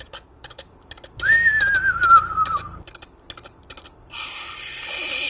Sound effects > Human sounds and actions
TOONAnml-Blue Snowball Microphone, CU Horse, Gallop, Whinny, Screech to Stop, Human Imitation Nicholas Judy TDC
A horse galloping, whinnying and screeching to a stop. Human imitation.
Blue-brand, Blue-Snowball, gallop, horse, human, imitation, screech, stop, whinny